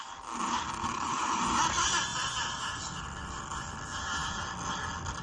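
1/24-scale SCX24 rock crawler's small electric motor and geared drivetrain running faintly as it creeps up onto hard plastic storage boxes, with its soft rubber tires scraping and gripping on the plastic.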